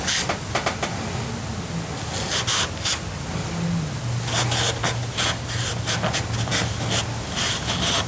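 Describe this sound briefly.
Compressed charcoal stick scratching across drawing paper in quick, short strokes that come in bursts with brief pauses, all faint. A low steady hum runs underneath.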